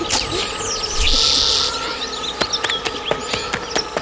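Forest ambience of insects chirping and clicking steadily, with a short hissing swish about a second in.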